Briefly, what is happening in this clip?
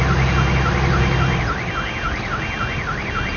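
Diesel engine of heavy earthmoving machinery working under varying load, rising and falling several times.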